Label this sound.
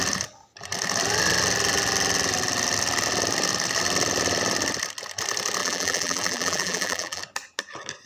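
sewing machine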